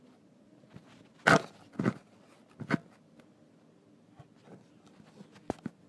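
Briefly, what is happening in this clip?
A few scattered knocks and rubs.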